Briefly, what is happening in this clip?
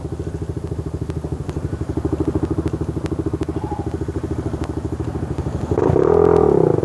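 ATV engine running steadily at low trail speed, heard from the rider's seat.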